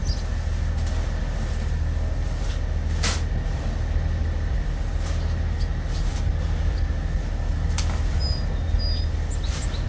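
A steady low rumble, with a few sharp knocks and scrapes as livestock feed is stirred by hand in a plastic tote; a couple of short high chirps about eight and a half seconds in.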